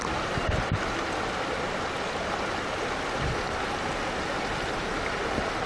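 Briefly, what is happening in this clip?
Heavy rain falling in a downpour, a steady hiss without let-up.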